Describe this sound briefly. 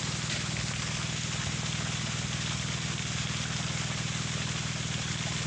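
Steady outdoor noise: a constant low hum under an even hiss.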